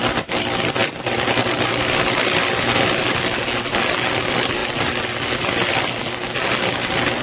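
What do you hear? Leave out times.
High-voltage current from a microwave oven transformer arcing and burning fractal (Lichtenberg) figures into a wooden slab: a steady hissing, sizzling crackle with an electrical hum underneath.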